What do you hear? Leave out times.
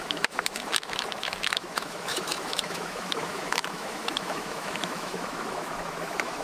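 Shallow stream running over rocks.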